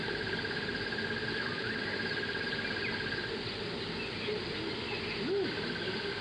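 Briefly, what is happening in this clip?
Birds chirping.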